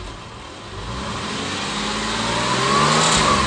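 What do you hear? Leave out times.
Porsche 996 Carrera 4S flat-six engine revved through its original, non-sports Porsche rear silencers.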